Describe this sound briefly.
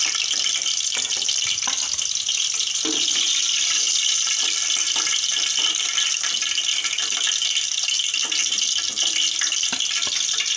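Golden-fried chicken koftas sizzling in hot oil in a pan, a steady hiss with a few light clicks of a metal slotted spoon against the pan.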